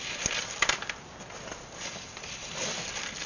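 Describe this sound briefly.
Shovels scraping into sand and gravel and metal wheelbarrows rattling over stony ground, heard as a run of irregular scrapes and knocks.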